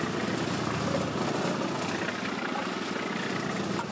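A small engine running steadily with a fast, even pulsing.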